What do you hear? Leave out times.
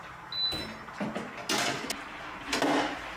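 Proscenic air fryer oven being loaded and set: a few knocks and clatters as the baking tray goes in.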